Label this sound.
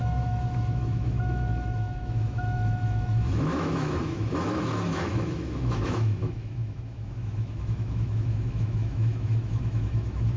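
truck engine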